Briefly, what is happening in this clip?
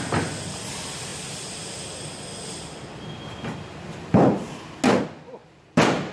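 Hammer blows on the dented aluminum gunwale of a Sportspal canoe, knocking the crushed metal back into shape.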